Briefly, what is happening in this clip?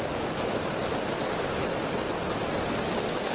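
X-UAV Mini Talon RC plane's electric motor and pusher propeller heard from its onboard camera in flight: a steady, loud rushing drone, mixed with air rushing past, with a thin high whine held throughout.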